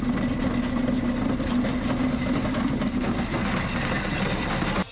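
Ice crusher running: a steady motor hum with dense crackling as ice chunks are crushed. It cuts off suddenly near the end.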